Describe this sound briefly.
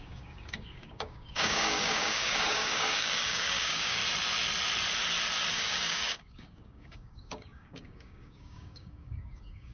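Cordless electric ratchet spinning out the Tahoe's already-loosened front brake caliper bolts.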